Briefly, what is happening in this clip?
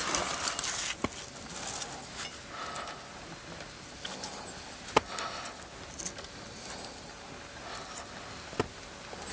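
Irregular knocks, clinks and scrapes of an iron digging bar and shovel working crumbly rock in a mine gallery.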